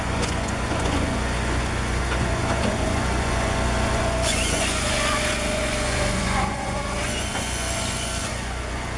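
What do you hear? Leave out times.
Firewood processor at work: its engine and hydraulics run steadily with a whine that rises and falls as the machine loads up. Its saw bar with .404 chain cuts through logs in several stretches, and split pieces of firewood knock and clatter down, with a couple of sharp knocks.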